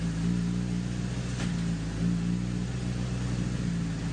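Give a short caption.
Honda CBR600RR inline-four engine with a Yoshimura slip-on exhaust running steadily on a rear stand, its pitch stepping up and down a little several times as the bike is shifted up through the gears to program a gear indicator.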